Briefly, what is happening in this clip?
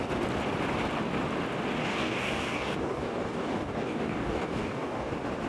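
Fast, muddy floodwater rushing and churning over the ground and across roads and railway tracks: a steady rushing noise, louder at times.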